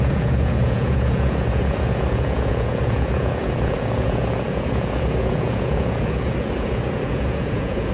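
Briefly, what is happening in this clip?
A Twin Beech's two radial engines at takeoff power as it climbs away.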